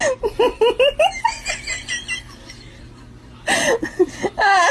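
A person laughing in a run of short, rhythmic 'ha-ha' bursts, about four a second, fading after a second or so. Near the end comes a louder, wavering outburst of voice.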